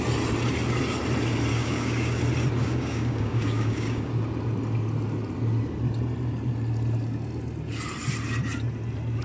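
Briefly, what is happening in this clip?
Outboard motor running at a steady speed, a constant low drone, with the rush of water and wind as the small open boat moves over the sea.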